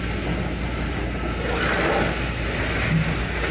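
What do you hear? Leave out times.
Small electric motor of a battery-powered Trackmaster toy train whirring steadily.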